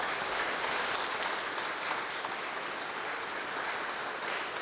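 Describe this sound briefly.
Audience applauding.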